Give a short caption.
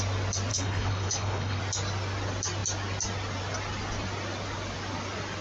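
Computer mouse clicking about a dozen times at an uneven pace, the sharp clicks of selecting and dragging, over a faint steady low hum.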